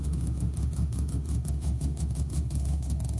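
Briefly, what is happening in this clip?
LS6 5.7-litre V8 in a swapped Mazda RX-7 idling steadily, a deep, even exhaust rumble.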